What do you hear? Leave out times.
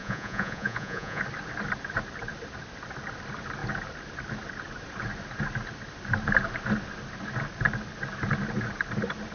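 Water lapping and splashing against the hull of a folding kayak as it is towed, with many small irregular splashes over a faint steady hum.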